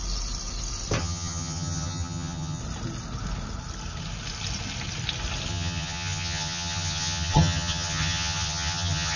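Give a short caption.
Sliced onion frying in hot oil in a nonstick pan.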